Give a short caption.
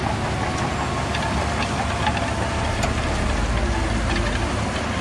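Diesel engines of heavy earthmoving machines running steadily under work, with a wavering higher tone coming and going over the engine noise.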